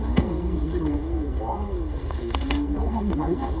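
A flying insect buzzing close to the microphone, its low drone wavering up and down in pitch as it moves about, with a few sharp clicks from the digging.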